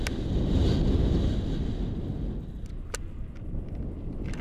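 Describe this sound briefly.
Rushing air of a paraglider in flight buffeting an action camera's microphone, a loud low rumble that swells and eases in gusts, with a few brief sharp clicks.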